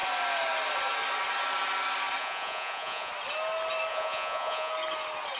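An ice-hockey arena goal horn falls sharply in pitch as it shuts off, right at the start, over ongoing crowd noise. About three and a half seconds in, a steadier, lower horn-like tone sounds for roughly two seconds.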